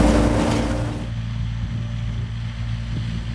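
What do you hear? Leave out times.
Ropa Tiger 6 sugar beet harvester running at work: a steady diesel engine hum with low, even tones that slowly grows louder as the machine comes closer.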